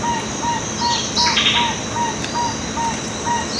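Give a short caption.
Bird calls in forest ambience.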